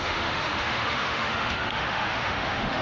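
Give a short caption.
Car driving along a road, with a steady mix of road and engine noise heard from inside the cabin.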